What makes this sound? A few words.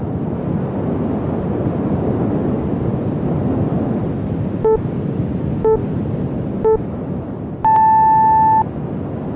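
timer beep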